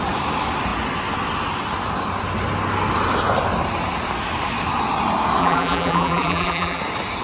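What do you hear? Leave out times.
Downtown street traffic on wet roads: a run of cars passing one after another with a hiss of tyres on wet pavement over a steady hum of city noise.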